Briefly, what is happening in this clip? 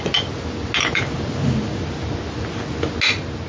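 Scattered clicks, knocks and light clinks as a capped bottle of sparkling water is handled and its cap twisted in repeated attempts to get it open, with short pauses between them.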